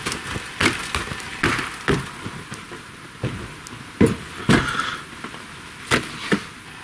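Boots stamping and knocking: about nine sharp knocks at irregular spacing, the loudest about a half and one and a half seconds in.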